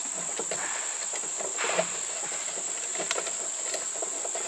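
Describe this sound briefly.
Insects trilling, a steady high-pitched chorus like crickets, with a few faint clicks and knocks from hands handling a fitting on a metal electrical box.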